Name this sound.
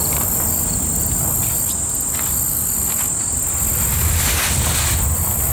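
insects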